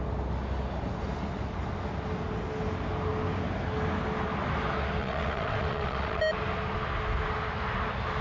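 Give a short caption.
Airbus A320neo jet engines running at taxi power: a steady whine over a broad rumble that grows slowly louder as the airliner rolls closer.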